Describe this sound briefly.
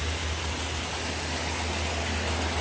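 Muddy wash water gushing steadily from a discharge pipe into a steel trough, over the constant low hum of an engine running.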